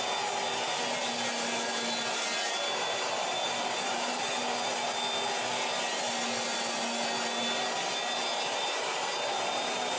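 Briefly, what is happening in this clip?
Electric power planer running steadily as it shaves the rail of a surfboard foam blank, a continuous even noise with a low hum that breaks off now and then.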